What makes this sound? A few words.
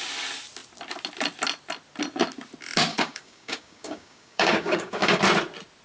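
vacuum canister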